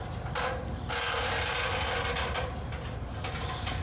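A long ladder being lowered from a wall and carried: rattling and scraping of its rails and rungs, loudest for a second or two early on, then fainter clatter.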